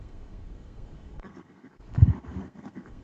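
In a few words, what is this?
room tone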